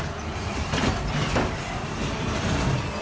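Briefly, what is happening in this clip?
Dark-ride car rolling along its track with a steady low rumble.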